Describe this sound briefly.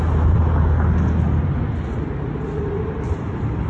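Road traffic on the Interstate 70 overpass overhead and the street beside it: a steady low rumble.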